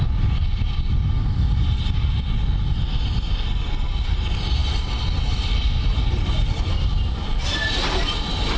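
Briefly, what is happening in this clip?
BR Standard Class 4 4-6-0 steam locomotive No. 75014 and its train of Mk1 coaches approaching and rolling past with a low rumble.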